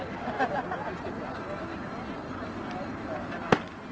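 Voices chattering around a softball field, then one sharp crack about three-quarters of the way through, the loudest sound here: a bat hitting the softball.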